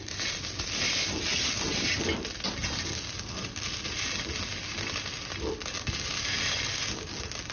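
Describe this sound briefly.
Fried rice sizzling in a wok while a wooden spatula scrapes and turns it against the pan, giving a steady hiss broken by frequent short scrapes and taps.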